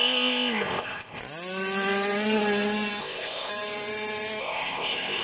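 Remote-control powerboat's motor running at high revs on the water. The pitch dips sharply about a second in, then climbs back and holds steady.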